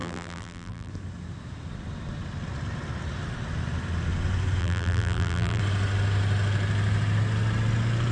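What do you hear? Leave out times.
Toyota Troop Carrier driving over soft sand toward the microphone, its engine note swelling and rising slightly as it nears.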